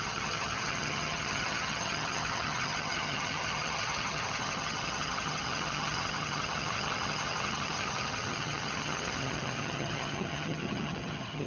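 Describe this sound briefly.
A 2006 Ford F350 Super Duty's 6.0L V8 turbo diesel engine idling steadily.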